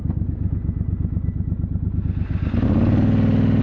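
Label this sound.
motorcycle engine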